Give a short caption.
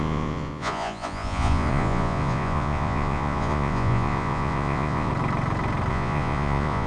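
Diesel engine of a 2005 New Holland TC30 compact tractor running steadily as the tractor drives and lifts its front loader. The engine speed rises and falls a few times.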